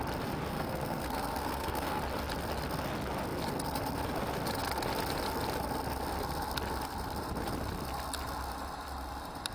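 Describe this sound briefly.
Bus diesel engine running close alongside, with road noise and a low wind rumble on the microphone.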